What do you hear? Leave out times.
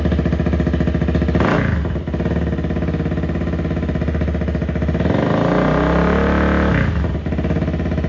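Motorcycle engine idling steadily through a long slip-on exhaust with its dB killer removed.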